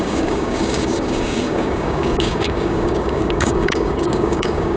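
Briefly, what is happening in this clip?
Irregular sharp metal clicks and knocks, with a brief scrape, from an antique hand-crank Singer Model 12K sewing machine being handled at its crank and handwheel. A steady background hum runs underneath.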